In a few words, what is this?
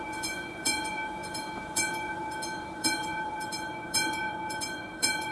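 crossing bell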